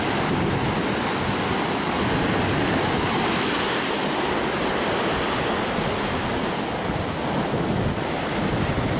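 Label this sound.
ocean waves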